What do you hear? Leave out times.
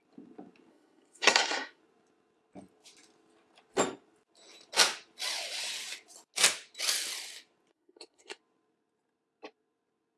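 Metal parts and hand tools clicking, knocking and scraping on a workbench while a spot welder is taken apart.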